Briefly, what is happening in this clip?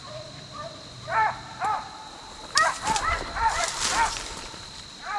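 Deer-hunting hounds barking and baying on the chase, several dogs calling in scattered bouts.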